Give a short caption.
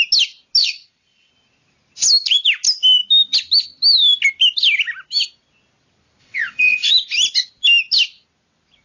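Oriental magpie-robin (kacer) singing.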